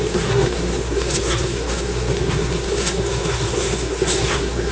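Small fly-tying scissors snipping spun deer hair on a fly's head: several faint, irregularly spaced snips, trimming the head to a round shape, over a steady low hum.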